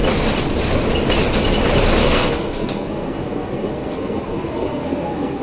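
Running noise inside a moving Mercedes-Benz O530G Citaro G articulated bus: engine and road noise with clicks and rattles from the body. It is loud for the first two and a half seconds, then drops to a quieter, steadier level.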